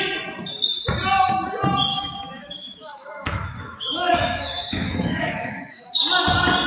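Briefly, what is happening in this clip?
Basketball game sounds in a large, echoing gym: the ball bouncing on the hardwood floor, short high squeaks of sneakers, and players and coaches shouting, with no clear words.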